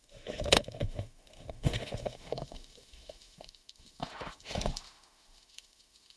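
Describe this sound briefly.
Underwater sound through a diver's camera: irregular knocks, clicks and scraping with water rumble as a speared grouper is grabbed and handled.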